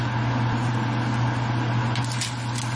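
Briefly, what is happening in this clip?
A steady low mechanical hum.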